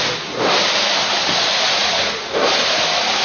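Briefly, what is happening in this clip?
Concrete pump at work.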